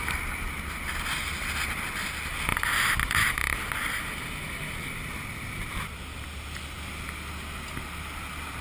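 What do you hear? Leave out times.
UPPAbaby Vista stroller's wheels rolling along a concrete sidewalk.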